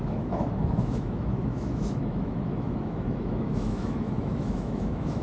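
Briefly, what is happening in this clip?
Steady low rumble of city traffic.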